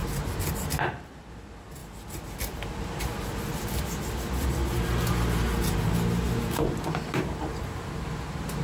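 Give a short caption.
A cleaver shaving the rough skin off a whole pineapple.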